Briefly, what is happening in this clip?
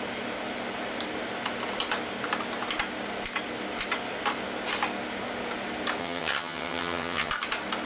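Computer keyboard keys pressed one at a time in irregular clicks, some in quick runs, over a steady whirring hum from the computer's cooling fans.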